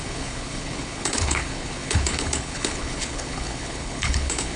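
Computer keyboard keys and mouse buttons clicking in a few short scattered clusters as modelling shortcuts are pressed.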